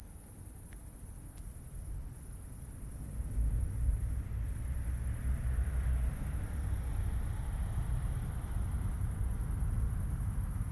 While sleeping in the yard of an abandoned farm, this is the sound of the most shrill insect I have ever heard. I tested people, it's so shrill that some persons didn't hear the constant sound of this inferno insect.
Tested : 16 k Hz !
Dr. Lutz Nevermann said me : " The insect sounds like Tettigonia viridissima ". The sound is the same (see wikipedia in english) and time of the day was good.
Clérey, France, 2 August